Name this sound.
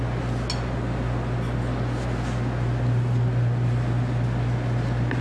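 hum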